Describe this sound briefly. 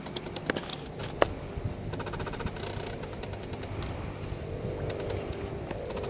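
A camera's zoom and focus motor whirring in short spurts several times, over a steady low rumble of wind and handling noise.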